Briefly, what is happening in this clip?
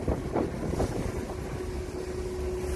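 Low, steady rumble of a ship's engines and machinery, with wind buffeting the microphone and a faint steady hum that comes and goes.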